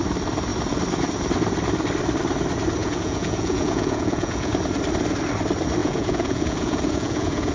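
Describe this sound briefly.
Sikorsky S-64 Skycrane heavy-lift helicopter hovering with a transmission-tower section slung beneath it. Its rotor noise and twin turbines run steadily throughout, with a constant high turbine whine over the steady rotor noise.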